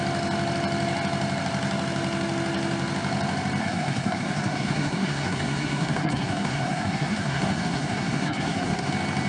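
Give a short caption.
Case 530CK tractor-backhoe's engine running at a steady speed while the backhoe boom and bucket are worked.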